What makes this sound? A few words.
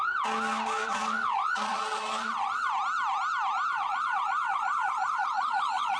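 siren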